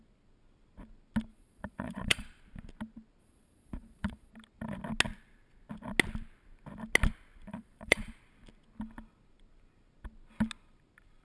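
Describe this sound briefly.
An axe's head pounding a plastic felling wedge into the cut at the base of a standing tree, driving it in to tip the tree over. Sharp knocks come in irregular bunches of several blows, with short pauses between.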